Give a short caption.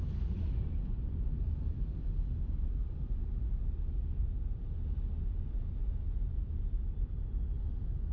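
Car road noise and engine rumble heard inside the cabin while driving on a highway.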